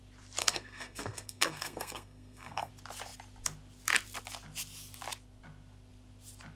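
Paper pages of a hand-bound sketchbook rustling as they are leafed through: a quick run of crisp page flips over about five seconds, over a low steady room hum.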